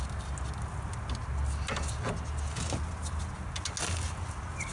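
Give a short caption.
Hand-fitting an air filter element onto a Honda GX160's air cleaner and turning its wing nut.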